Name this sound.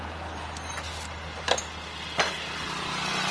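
metal tools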